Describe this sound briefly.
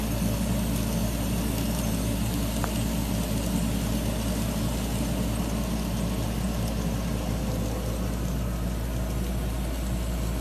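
Steady low mechanical hum over an even background hiss, unchanging throughout.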